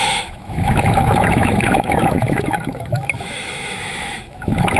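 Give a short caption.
Scuba diver breathing through a regulator: an inhaled hiss.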